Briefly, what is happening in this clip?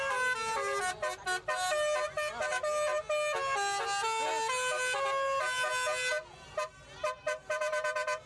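A car's basuri telolet horn playing a tune: loud, clear horn notes stepping up and down in pitch.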